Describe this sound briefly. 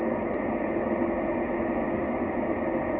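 Steady hiss of band noise from a transceiver's speaker on the 11-metre band between transmissions, with a faint low tone running through it.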